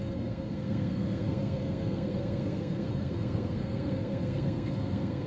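Steady rumble of a jet airliner's engines and rushing air heard inside the cabin as the plane climbs after takeoff, with a faint steady whine above it.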